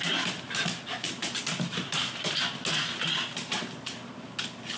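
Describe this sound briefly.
A dog's claws clicking and scrabbling on a hardwood floor as it spins in tight circles.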